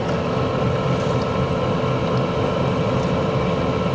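A 400-model wood pellet mill running steadily while producing pellets: a loud, even mechanical drone with a steady hum over a low rumble, and faint ticks now and then as pellets drop into the basin.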